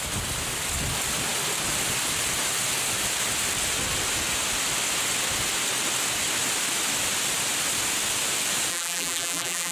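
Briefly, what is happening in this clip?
Torrential wind-driven rain pouring down in a steady, even hiss.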